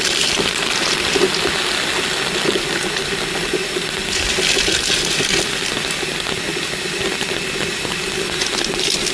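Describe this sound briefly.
Steady rain falling on a tent, with a butane canister camping stove burning under an aluminium kettle of water heating.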